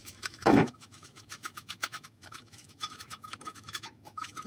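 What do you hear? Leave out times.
Sheet-metal parts of an old electric room heater being handled and taken apart by hand: irregular clinks, knocks and scrapes of metal brackets, strips and screws against the casing and workbench.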